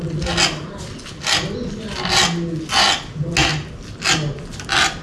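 Cooked beef tongue being shredded with a metal utensil on a wooden cutting board: about eight short scrapes in an uneven rhythm as the utensil rakes through the meat and across the board.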